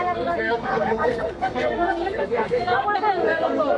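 Several people talking loudly over one another, a jumble of overlapping voices as protesters and police officers crowd around a detained protester.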